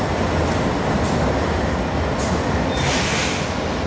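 Freight train passing close by: a steady heavy rumble of wheels on rail, with a brief hiss about three seconds in.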